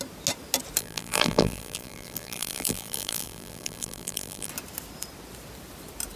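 Copper craft wires and steel pliers clicking and clinking as they are handled, a scatter of sharp ticks with the loudest click about a second in and only faint ticks in the second half.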